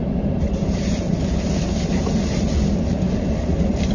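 Steady low rumble of a vehicle's running engine and cabin noise, heard from inside the car, with a brief plastic-bag rustle near the end.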